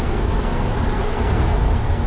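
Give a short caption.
Cabin noise inside a moving Irizar ie-tram battery-electric bus: a steady low road rumble with a faint constant hum.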